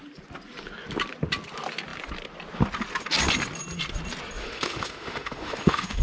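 Irregular clinks and knocks of a steel safety chain against rock, mixed with boot steps and scrapes on granite as a climber scrambles up a chained section.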